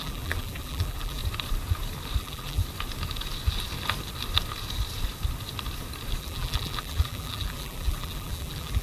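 Mountain bike rolling along a wet gravel track: a continuous tyre rumble with frequent small bumps and scattered clicks and rattles from the bike.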